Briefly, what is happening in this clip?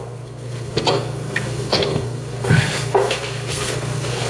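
A series of separate knocks and clatters as glass and tools are picked up and set down on a wooden tabletop, over a steady low hum.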